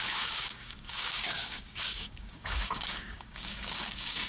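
Clear plastic film and paper crinkling in several short, irregular bursts as a plastic-wrapped diamond-painting canvas and its kit card are handled.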